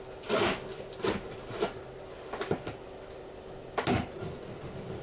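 A large cardboard box being handled and its top cut open with a knife: a few sharp knocks and scrapes, the loudest about half a second in and again about three and a half seconds in.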